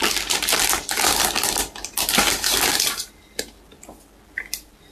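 Comic books and their covers rustling and crinkling as they are handled and shuffled, for about three seconds, then a few faint taps.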